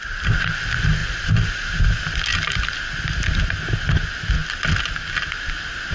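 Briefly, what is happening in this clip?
Storm wind and heavy seas heard from a ship's deck, with the wind buffeting the microphone in irregular gusts.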